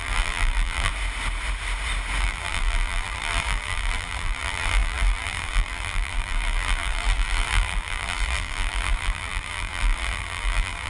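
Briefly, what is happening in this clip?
BMW 1200 GS motorcycle cruising at road speed, heard from a helmet camera: steady wind rush over the microphone with the engine and road noise underneath.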